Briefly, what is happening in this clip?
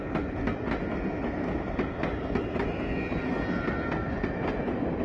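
Steam-hauled passenger train approaching and passing.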